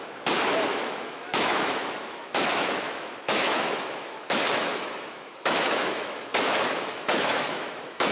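A series of about ten loud, sharp bangs, roughly one a second, each ringing away over most of a second before the next.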